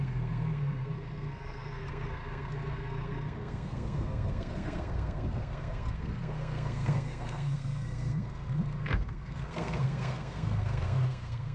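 Yamaha four-stroke outboard motor running steadily at low speed, its propeller churning the water. There is a brief click about eight and a half seconds in.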